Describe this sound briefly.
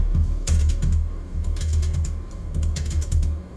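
Computer keyboard being typed on.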